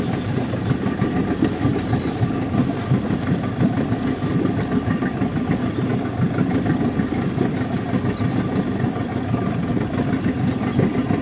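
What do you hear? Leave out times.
An engine idling steadily with a low, even hum.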